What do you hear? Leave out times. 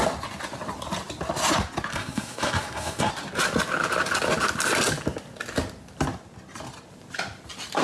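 Plastic shrink wrap crinkling as it is stripped off a trading card box.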